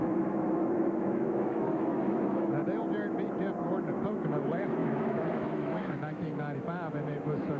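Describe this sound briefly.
NASCAR Winston Cup stock cars' V8 engines at full throttle as a pack races past, their pitch falling as each car goes by, heard through TV broadcast track audio.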